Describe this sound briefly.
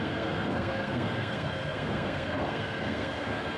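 Zierer Force Two steel roller coaster train pulling out of the station, its wheels rumbling along the steel track over a steady mechanical hum.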